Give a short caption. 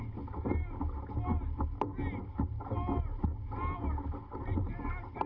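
Dragon boat crew paddling at race pace, about 70 strokes a minute, the paddle blades splashing through the water. Voices call out over the strokes throughout.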